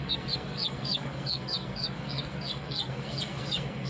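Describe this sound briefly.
Japanese Bantam chick peeping.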